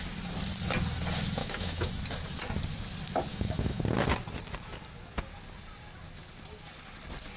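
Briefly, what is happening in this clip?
Sattu paratha frying in a non-stick pan, sizzling steadily.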